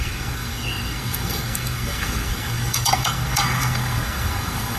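A few sharp metallic clicks about three seconds in, as an open-end wrench is fitted onto the rocker arm adjusting nut of a Briggs & Stratton engine during valve lash setting, over a faint steady low hum.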